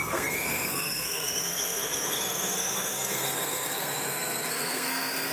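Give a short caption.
Twin-motor electric supercharger, two brushless motors spinning a centrifugal compressor impeller, spooling up under test.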